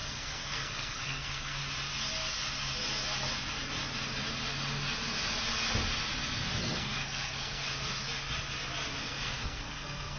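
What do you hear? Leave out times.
A steady hiss of rushing air or spray, with a low steady hum beneath it.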